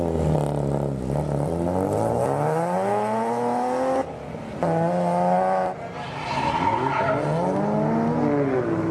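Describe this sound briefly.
Drift car engine revving hard, its pitch sweeping up and down again and again as the throttle is worked through the slides, with tyres screeching.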